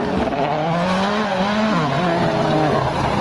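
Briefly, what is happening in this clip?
Toyota rally car's turbocharged four-cylinder engine revving hard at speed on gravel, its note rising and falling several times as the driver works through the gears.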